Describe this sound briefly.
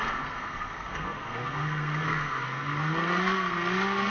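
Nissan 350Z's 3.5-litre V6, heard from inside the cabin, revving up and down repeatedly under throttle.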